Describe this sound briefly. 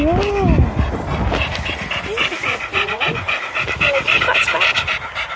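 A dog panting rapidly in a quick, even rhythm, mouth open and tongue out.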